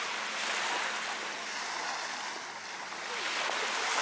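Small waves washing onto the shore, a steady hiss of surf that swells and eases.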